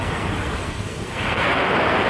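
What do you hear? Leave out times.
Sea waves washing in.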